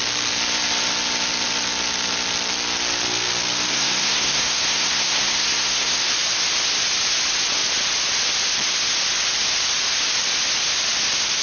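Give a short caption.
Steady loud static hiss from the audio channel of an analog FPV video receiver recording, with no sound from the drone itself.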